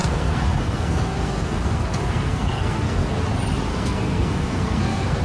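Steady road traffic noise, an even low rumble with no distinct passes.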